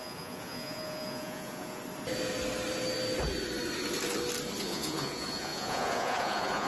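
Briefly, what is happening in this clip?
Cordless stick vacuum running with a steady motor whine.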